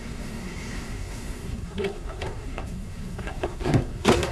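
Wooden handle being worked onto a draw knife's metal tang: faint scraping and a few small knocks, the loudest near the end, over a low steady hum.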